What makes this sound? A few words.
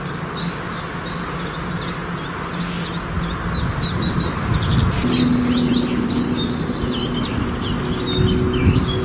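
steam locomotive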